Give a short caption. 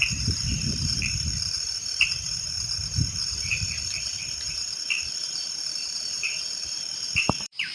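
Night insects, crickets among them, chirring steadily in a high continuous trill.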